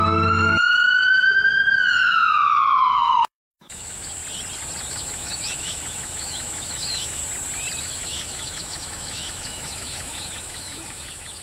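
A single siren-like wail that rises and then falls before cutting off suddenly. After a moment of silence come faint birds chirping over a steady high-pitched hiss, fading out near the end.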